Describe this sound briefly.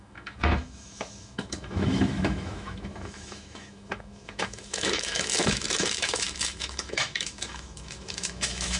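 Paper or cardboard packaging crinkling and rustling in irregular stretches as it is handled.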